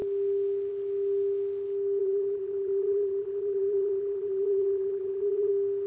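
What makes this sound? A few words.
tone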